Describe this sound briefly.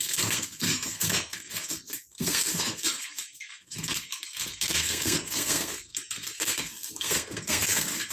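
Black plastic wrapping and packing tape on a cardboard parcel being slit with a utility knife and pulled open by hand.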